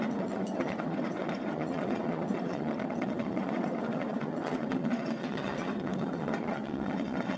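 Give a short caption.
Ore cart's wheels rattling and clattering along mine rails at speed, a steady loud racket with scattered sharp clicks and a couple of brief falling squeaks.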